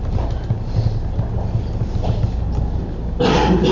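Computer keyboard typing: irregular light key clicks. A short, louder rush of noise comes about three and a half seconds in.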